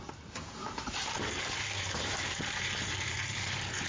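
Gear oil trickling out from the gap under the pried-loose rear differential cover of a Jeep Liberty: a faint steady trickle that starts about a second in, with a few light ticks.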